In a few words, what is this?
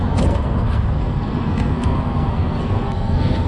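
traffic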